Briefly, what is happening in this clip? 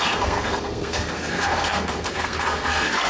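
A cat mewing over and over.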